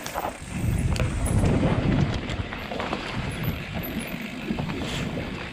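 Mountain bike riding down a dirt trail: tyres on the ground and the bike rattling, with a low rumble that is heaviest from about a half to two seconds in and a few sharp knocks over it.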